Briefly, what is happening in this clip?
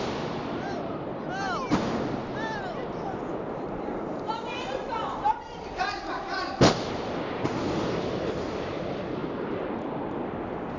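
Kalashnikov rifle shots echoing through the museum's halls.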